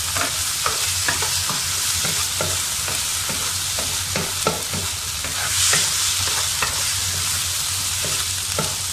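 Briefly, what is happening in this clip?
Prawns, onion and sambal paste sizzling in hot oil in a wok, stirred with a wooden spatula that scrapes and knocks against the pan.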